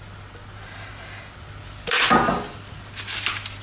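A mixing bowl set down on a gas hob with one sharp clatter about halfway through, ringing briefly, followed by a few faint rustles, over a low steady hum.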